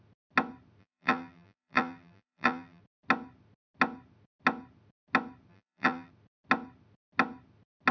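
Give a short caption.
Fast kapalbhati breathing.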